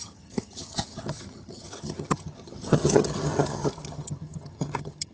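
Scattered light clicks, taps and rustling from a handheld camera being moved about and handled, with a denser burst of them about three seconds in.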